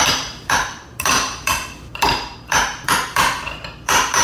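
Metal fork clinking against a bowl while mashing avocado: sharp, ringing knocks about twice a second, some ten strikes in all.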